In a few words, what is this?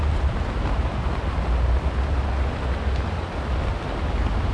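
rain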